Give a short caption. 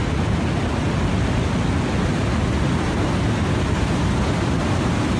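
Flash-flood torrent of mud and water rushing down a street: a steady, even rushing noise with no breaks.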